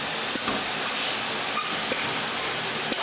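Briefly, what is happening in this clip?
Automatic capping machine cycling.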